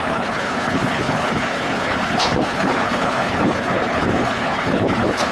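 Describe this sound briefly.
An engine running steadily at an even pitch, with a few sharp knocks and clacks over it.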